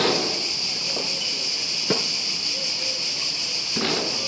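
Steady high-pitched drone of insects in the trees. There is a loud knock just after the start, the basketball striking the hoop on a shot, and a single sharp bounce of the ball on the court about one and a half seconds in.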